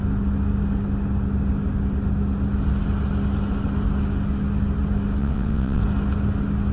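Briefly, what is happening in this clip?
A steady low hum from the car, over a constant wash of wind and rain noise with a low rumble.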